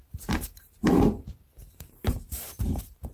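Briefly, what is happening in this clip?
Handling noise of a phone camera being moved close to the floor.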